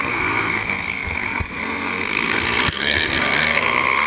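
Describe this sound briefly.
Racing quad's engine heard from the rider's helmet, revving up and down as it accelerates and backs off around the track.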